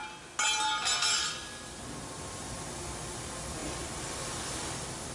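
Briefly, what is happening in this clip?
Hammer striking a small laser-welded steel tab on a steel welding table, about a dozen sharp metallic blows with a short ring after each.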